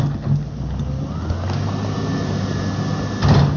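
Fiat-Hitachi W190 wheel loader's diesel engine working steadily under load as the bucket scoops rock and lifts. A high whine rises about one and a half seconds in and holds as the boom goes up. A loud clatter of rock comes near the end.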